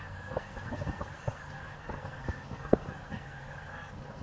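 A distant flock of geese honking continuously, many overlapping calls, with a few faint clicks.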